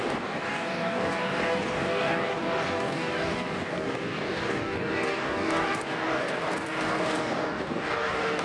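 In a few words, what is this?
engine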